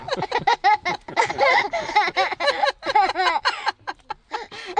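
A toddler's excited squeals and laughter, with adults' voices and laughter around it.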